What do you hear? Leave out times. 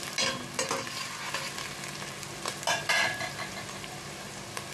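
Chopped onions frying in melted ghee in a stainless steel pot, sizzling steadily.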